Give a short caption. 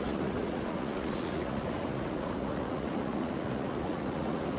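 Small rocky mountain creek running over stones: a steady rush of shallow flowing water.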